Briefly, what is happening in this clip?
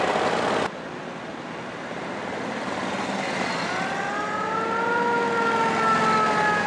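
Antique motorcycle engines running, with a close, fast, even firing pulse from a vintage V-twin.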